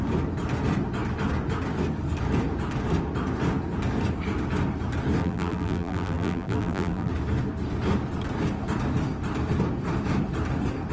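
Machinery running steadily: a low rumble with a rapid, uneven clatter throughout.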